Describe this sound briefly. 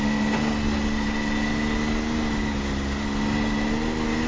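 2022 Can-Am Maverick X3 DS Turbo side-by-side's turbocharged three-cylinder engine running as the machine pulls away.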